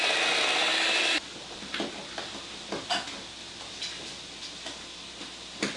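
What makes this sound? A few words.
hand mixer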